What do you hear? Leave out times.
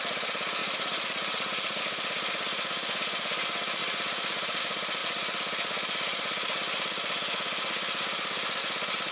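Iseki five-row rice transplanter's engine running steadily.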